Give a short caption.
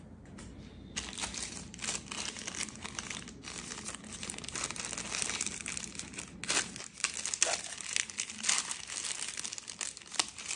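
Tissue-paper wrapping rustling and crinkling as it is unwrapped and crumpled by hand from small bike-mount adapter plates.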